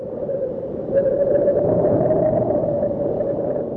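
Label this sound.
sound effect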